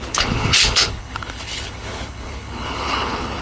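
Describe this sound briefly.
Glock 26 pistol being worked by hand, loaded only with a snap cap.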